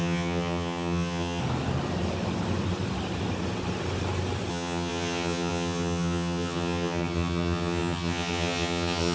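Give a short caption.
Road traffic noise.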